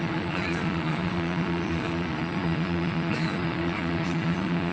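Hino AK8 bus's diesel engine and road noise heard from inside the cab at steady highway cruising speed: an even drone at constant pitch with no revving. A few faint clicks or rattles come through now and then.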